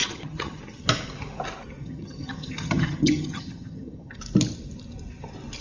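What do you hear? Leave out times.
Wet eating sounds, chewing and slurping stew, with scattered light clicks and taps of utensils against dishes.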